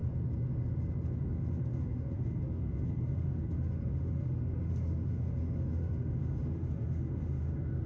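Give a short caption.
Cabin noise of a Boeing 737-8 MAX climbing after takeoff, heard inside the cabin beside the wing.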